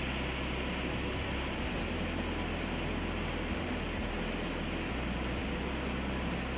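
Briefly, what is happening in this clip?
Whitewater rapids rushing over granite at the brink of a waterfall: a loud, steady rush of water without a break.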